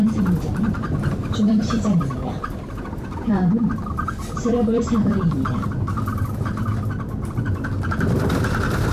Gyeongju-si, South Korea - Bus ride
Public bus ride in Gyeongju City
6 October 2016, 14:30